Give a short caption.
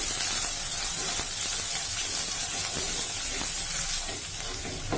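Chopped onions and garlic sizzling in hot sesame oil in a heavy black pot, stirred with a wooden spatula that scrapes and knocks against the pot.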